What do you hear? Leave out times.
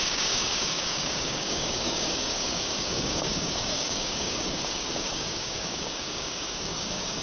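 Steady rushing hiss of noise, like wind or a waterfall, even throughout with slight swells.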